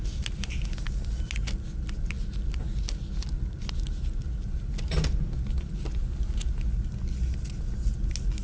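Cat chewing wet cat food chunks close to the microphone: a string of irregular small wet clicks and smacks, over a steady low rumble.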